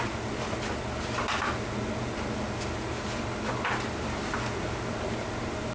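Spoon tapping on a small metal sieve to sift flour: a few light clicks, the loudest a quick pair about one and a half seconds in and another near four seconds.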